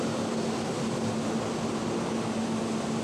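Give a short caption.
Keihan 6000 series electric train running away on curved track.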